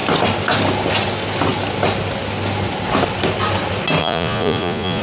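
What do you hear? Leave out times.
A spatula stirring thick rajma (kidney bean) gravy in a kadai as it sizzles, with scattered light clicks of the spatula against the pan.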